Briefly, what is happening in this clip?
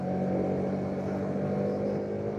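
Bajaj Pulsar RS200's liquid-cooled single-cylinder engine running at a steady cruise, heard from the rider's seat.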